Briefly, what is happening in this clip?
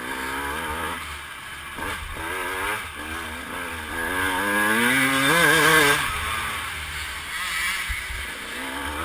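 Dirt bike engine revving up and dropping back again and again as the bike is ridden over rough trail and up a steep dirt climb, with short knocks and rattles from the bike over the ground, heard from a helmet-mounted camera.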